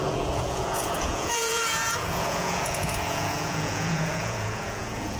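A single short horn toot, one steady note lasting under a second, about a second in, over a steady low rumble.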